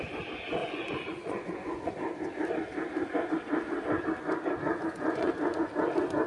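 G-scale model steam locomotive running past with its sound unit giving rapid, even chuffs, growing louder as it approaches.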